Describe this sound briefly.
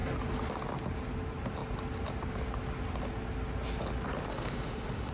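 Clear plastic storage boxes handled on a tabletop: scattered sharp clicks and taps as hinged lids are opened and shut and the boxes are set down, with some crinkling of plastic packaging bags. A faint steady hum runs underneath.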